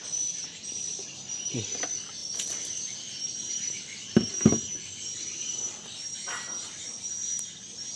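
Steady high-pitched insect chirping in short repeated pulses. A few dull knocks come about one and a half and four and a half seconds in.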